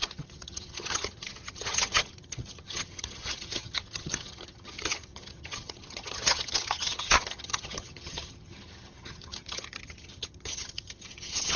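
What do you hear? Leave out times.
Foil wrappers of 2016 Bowman Platinum baseball card packs crinkling and tearing as the packs are ripped open, with the cards handled in between.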